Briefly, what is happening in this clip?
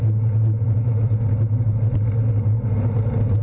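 Loud, steady low rumble picked up by a handlebar-mounted camera on a bicycle riding through city traffic, with passing cars and taxis blended in.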